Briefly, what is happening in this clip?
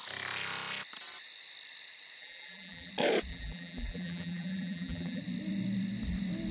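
Night-time ambience: a steady high cricket trill fades in and runs on.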